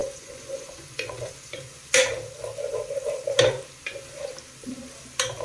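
Sliced onions and ginger-garlic paste sizzling as they fry and start to brown in oil in a pot, stirred and scraped with a wooden spoon, with a few sharp knocks of the spoon against the pot.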